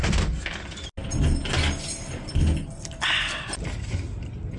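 Door handling and keys: a door latch and handle clicking as a door is opened, keys jangling, and a few knocks and thumps. A sharp clack near the end.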